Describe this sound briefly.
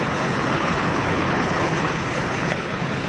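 Kenworth semi truck's diesel engine running as it pulls a loaded trailer at low speed, a steady low engine note throughout.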